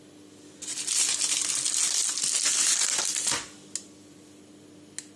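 Plastic snack packets crinkling loudly as they are handled and swapped for about two and a half seconds, followed by a couple of light ticks.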